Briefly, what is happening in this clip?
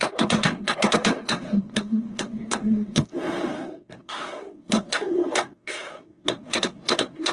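Small magnetic balls clicking sharply as hand-placed cubes and rows of them snap together, in quick runs of clicks broken by short pauses.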